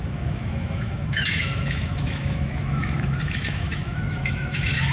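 Three short, sharp cracks, about one and a half seconds in, near four seconds and just before the end: a young long-tailed macaque biting into peanuts, over a steady low hum.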